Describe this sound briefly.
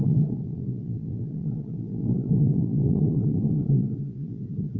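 Rolling thunder.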